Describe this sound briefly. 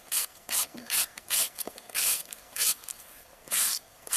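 Hand peeler blade shaving thin slices off a firm green mango.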